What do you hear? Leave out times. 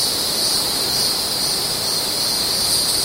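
Insect chorus in the woods.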